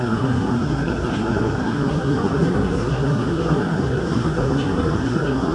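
Cabin running noise of a Daegu Metro Line 3 straddle-beam monorail car travelling at a steady speed: an even rumble of rubber tyres on the concrete guideway with a faint steady whine and a few light ticks.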